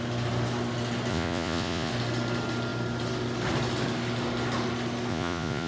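Chain-drive 1/2 HP garage door opener running steadily as it raises a sectional door, a steady motor hum that is pretty quiet for a chain drive.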